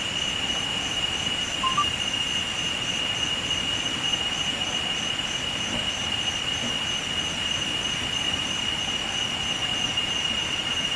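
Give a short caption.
Rainforest insects droning.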